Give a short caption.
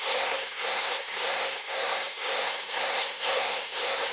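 Wagner Control Pro 250M airless paint sprayer running while spraying paint, a loud hiss with a rapid, even pulse.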